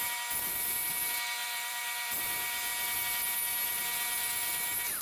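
Metal lathe running with a steady whine of several tones while a center drill is fed into the end of a spinning stainless steel workpiece to start a pilot hole. The whine drops away about five seconds in.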